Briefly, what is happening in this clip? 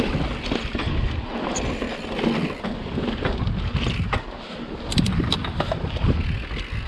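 Mountain bike rolling down a rocky sandstone trail.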